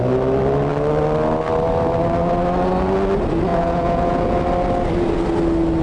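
Sport motorcycle engine pulling under hard acceleration. Its pitch rises steadily and then drops with an upshift about three and a half seconds in, and again about five seconds in, over a heavy rush of wind noise.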